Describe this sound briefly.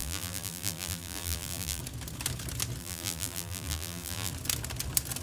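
Wood fire burning in a fireplace, crackling faintly with many small irregular pops and snaps over a steady low hum.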